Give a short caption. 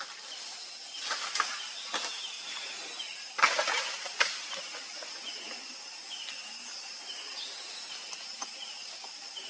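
Forest ambience.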